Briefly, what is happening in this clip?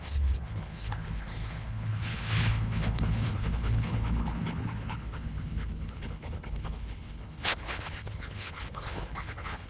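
Dog panting.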